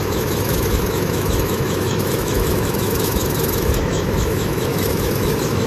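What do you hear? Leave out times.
Colour pencil shading on paper: repeated faint scratching strokes, over a steady low background rumble.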